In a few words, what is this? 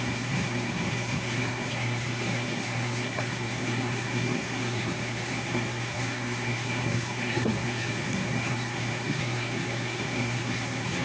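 hum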